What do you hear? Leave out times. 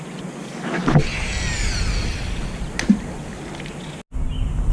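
A cast with a baitcasting reel.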